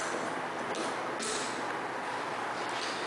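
Pull-out kitchen faucet spray head being handled on its hose: three short scraping and clicking noises, one at the start, a click about half a second in and another scrape just after, over a steady hiss.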